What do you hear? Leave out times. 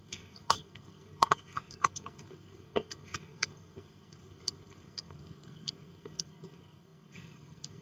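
Wet baked clay being bitten and chewed close to the microphone: irregular sharp crunches and crackles, some much louder than others.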